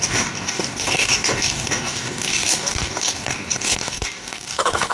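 Plastic bubble wrap being crinkled and squeezed between the fingers. Crackling at first, then sharp pops as single bubbles burst, three spaced about half a second apart and a quick cluster near the end.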